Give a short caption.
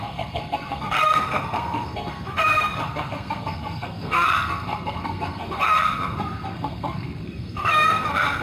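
A chicken clucking.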